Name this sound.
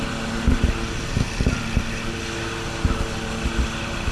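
motor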